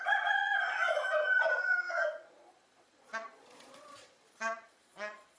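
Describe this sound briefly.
A rooster crowing.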